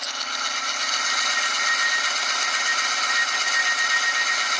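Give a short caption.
A few clicks.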